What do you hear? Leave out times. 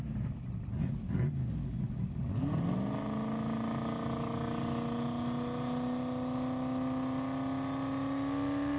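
Drag-racing car engines, a Ford Mustang's among them, revving at the starting line.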